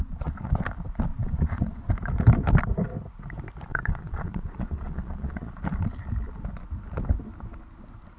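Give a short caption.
Water sloshing around a GoPro's waterproof housing as it goes into the lake and sinks, heard through the housing as a muffled underwater rumble with irregular knocks and clicks.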